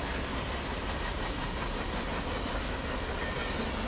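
Empty trash-train freight cars rolling past close by: a steady rumble and clatter of steel wheels on the rails.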